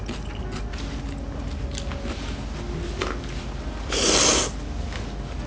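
Instant ramyeon noodles slurped from chopsticks: a long loud slurp about four seconds in and a short one at the very end, with soft chewing and small clicks before.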